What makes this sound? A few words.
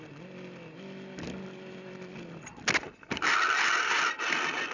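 race vehicle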